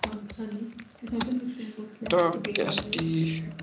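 Typing on a computer keyboard: an uneven run of key clicks as a command is keyed in.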